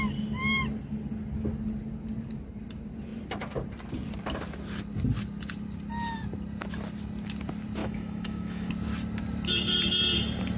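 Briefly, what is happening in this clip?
Rhesus macaque giving short rising-and-falling coo calls.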